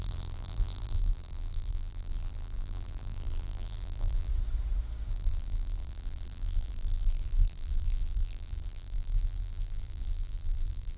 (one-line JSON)
{"title": "奇美村, Rueisuei Township - Birds singing", "date": "2014-10-09 14:17:00", "description": "Birds singing, Traffic Sound, In the side of the road", "latitude": "23.50", "longitude": "121.41", "altitude": "162", "timezone": "Asia/Taipei"}